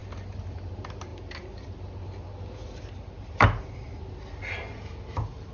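Antique wooden plough plane handled on a wooden workbench: one sharp knock about three and a half seconds in, a lighter knock near the end, and small clicks and rustles of handling between them.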